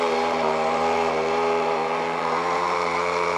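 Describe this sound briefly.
KMD-2.5 compression-ignition (model diesel) two-stroke engine on a model aeroplane running steadily, its propeller spinning, with the pitch wavering slightly. This is its first run after starting from cold.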